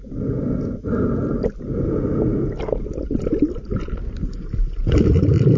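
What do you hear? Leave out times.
Underwater water noise picked up by a submerged camera.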